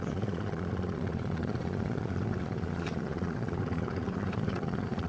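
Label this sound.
boat engine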